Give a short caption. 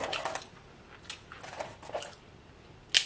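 Close-up mukbang eating sounds: a person chewing and smacking on snow crab and seafood boil in sauce. The sounds come in short, irregular bursts.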